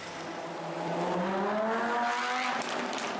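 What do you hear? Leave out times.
Lamborghini Huracán's V10 engine accelerating hard.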